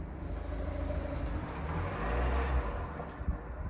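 A car driving past on a residential street. Its engine and tyre noise swells to a peak about halfway through, then fades as it moves off, with a brief click near the end.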